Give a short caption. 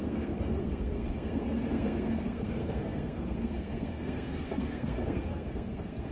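Enterprise passenger train rolling slowly past, its carriages' wheels rumbling and clacking on the rails.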